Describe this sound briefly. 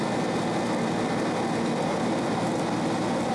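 Steady cabin drone of a Boeing 767-300ER's turbofan engines and airflow in flight, heard from inside the cabin beside the wing, with several steady humming tones in it.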